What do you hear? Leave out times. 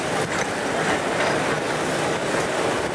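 Steady rush of wind and rolling noise aboard an open-sided Tomorrowland Transit Authority PeopleMover car moving along its track, with a few faint clicks.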